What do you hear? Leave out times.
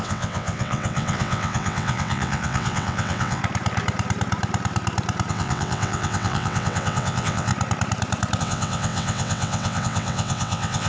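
Small engine of a water pump running steadily at an even, rapid beat.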